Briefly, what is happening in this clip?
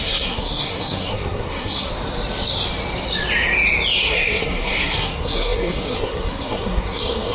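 Birds calling in an orchard.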